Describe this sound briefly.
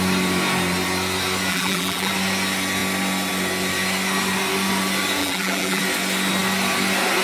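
Hoover Junior 119 upright vacuum cleaner running steadily while pushed over carpet, a constant motor hum.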